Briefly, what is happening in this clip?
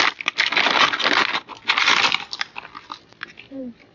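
A crinkly snack bag of Doritos tortilla chips being shaken and crumpled as the chips spill out onto a plastic tray, rustling and crunching in irregular bursts with short pauses.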